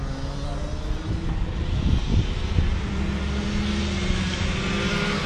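Rotax Mini Max two-stroke kart engine running on track, its note rising and falling with the throttle and growing slowly louder as the kart comes closer.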